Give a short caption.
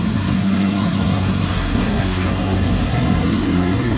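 ATV engine running at a steady speed.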